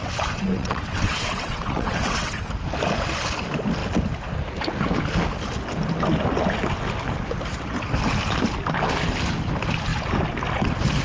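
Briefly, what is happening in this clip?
Kayak paddle blades dipping and splashing in sea water in a run of repeated strokes, with water lapping against the plastic kayak hull and wind buffeting the microphone.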